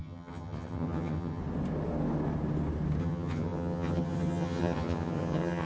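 Bajaj auto rickshaw's two-stroke engine running and revving as it pulls away. It gets louder about a second in, and its pitch rises and falls near the end.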